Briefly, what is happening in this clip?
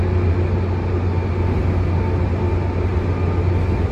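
100-tonne double-girder overhead crane's bridge travelling along its runway rails, with a steady low hum from its travel drive and faint steady whine tones above it.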